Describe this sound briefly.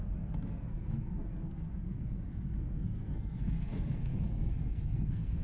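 Steady low rumble of a car driving on a paved road, heard from inside the cabin, with road and wind noise.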